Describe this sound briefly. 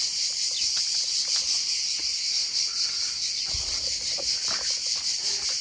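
A steady, high-pitched chorus of insects buzzing.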